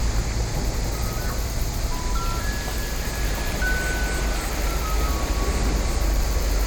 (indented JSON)
{
  "title": "貢寮區福連村, New Taipei City - Small village",
  "date": "2014-07-29 18:39:00",
  "description": "Small village, Sound of the waves, Traffic Sound",
  "latitude": "25.02",
  "longitude": "121.99",
  "altitude": "4",
  "timezone": "Asia/Taipei"
}